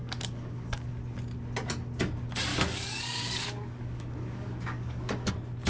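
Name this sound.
impact driver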